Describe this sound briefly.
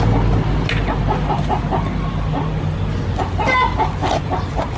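Chickens clucking.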